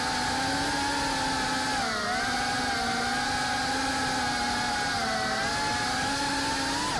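GEPRC FPV quadcopter's motors and propellers whining steadily, close up on the onboard camera, the pitch wavering gently with the throttle. Near the end the throttle is cut: the whine drops away briefly, then swoops sharply up and down as power comes back.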